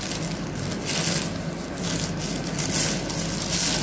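Thin plastic carrier bag crinkling and rustling in irregular bursts as it is gathered and pinched by hand.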